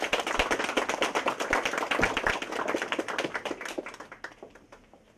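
Small audience applauding: dense hand-clapping that thins out to a few scattered claps about four and a half seconds in.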